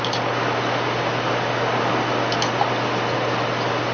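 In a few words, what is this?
computer mouse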